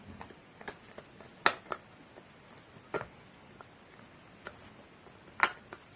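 Small dog gnawing a hard chew, its teeth giving irregular sharp clicks and cracks. The loudest come about one and a half seconds in and again near the end.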